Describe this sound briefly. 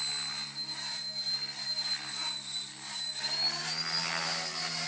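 Electric radio-controlled model helicopter spooling up.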